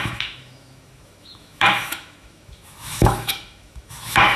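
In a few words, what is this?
knife chopping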